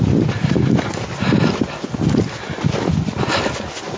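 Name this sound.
footsteps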